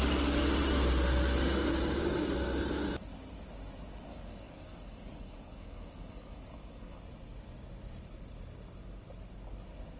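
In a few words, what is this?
truck engine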